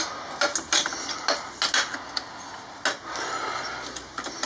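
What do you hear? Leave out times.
Irregular metallic clicks, clinks and knocks as hand tools and stainless steel exhaust pipes are handled while the header and collector are fitted.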